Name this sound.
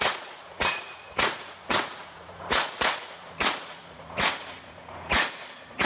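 pistol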